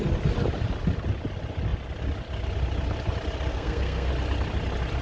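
Vehicle engine and road noise heard from inside a moving car: a steady low rumble under a hiss.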